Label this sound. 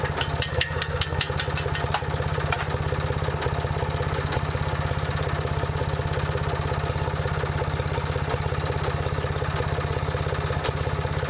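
hammer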